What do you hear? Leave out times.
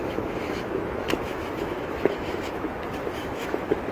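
Footsteps crunching on a dry dirt trail strewn with fallen leaves, in short, irregular crackles over a steady background hiss.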